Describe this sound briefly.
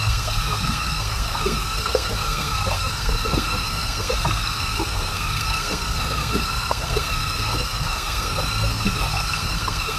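Lego Technic walker robot's electric motor whining steadily through its gear train, with irregular clicks of the plastic legs and linkages as it walks.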